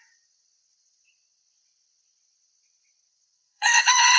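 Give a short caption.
Red junglefowl cock crowing.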